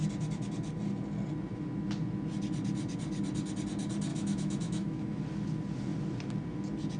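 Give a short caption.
Black Sharpie permanent marker rubbing and scratching across watercolour paper as a tentacle is coloured in solid.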